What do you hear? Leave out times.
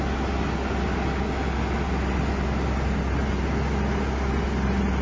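JCB 215 LC tracked excavator's diesel engine running steadily as the machine drives down off a low-bed trailer.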